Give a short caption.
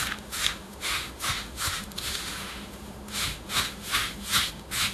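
Silicone spatula stirring crushed digestive biscuit crumbs with melted butter in a glass bowl.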